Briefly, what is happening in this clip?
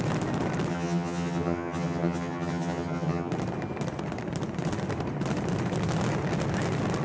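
Fireworks finale: a loud, unbroken barrage of shells bursting.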